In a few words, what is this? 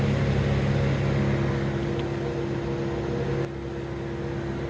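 engine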